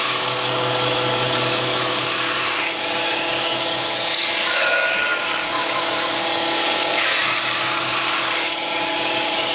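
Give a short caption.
CNC metal spinning lathe running while its forming roller presses and rubs against the spinning sheet metal. A steady whine and a hiss of metal rubbing on metal.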